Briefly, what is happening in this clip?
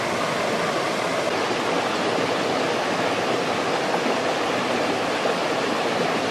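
A rocky stream flowing and splashing over stones in a steady wash of water.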